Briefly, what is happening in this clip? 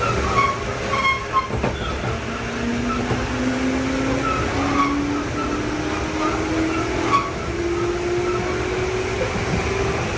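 Interior running sound of a JR 211 series 0 electric train (field-added excitation control) picking up speed: a steady low rumble with a drive whine that rises slowly and evenly in pitch.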